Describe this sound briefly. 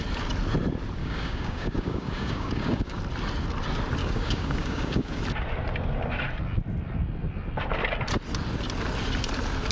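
Mountain bike (a Pivot Firebird 29) ridden fast down dirt singletrack: tyre roar and a continual clatter of small rattles from the bike over rough ground, under heavy wind noise on the camera microphone.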